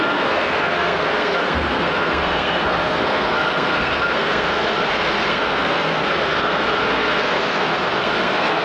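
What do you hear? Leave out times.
Airbus A320neo's Pratt & Whitney geared turbofan engines and the airframe rolling out on the runway just after touchdown: a steady, even jet rush.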